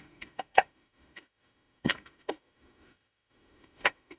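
A few faint, scattered clicks and knocks of a steel spoon against a steel mixer-grinder jar as chopped tomatoes are spooned in and the jar is handled on its base.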